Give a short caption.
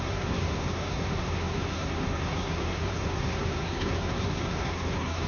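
Six-spindle CNC needle winding machine running at high speed, winding wire onto brushless-motor stators: a steady mechanical hum with several held tones.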